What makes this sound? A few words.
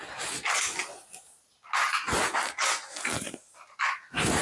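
mop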